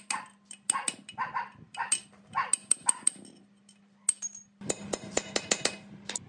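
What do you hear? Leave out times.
Hammer strikes on the cast-iron housing of a double-shaft adhesive tape cutting machine during disassembly.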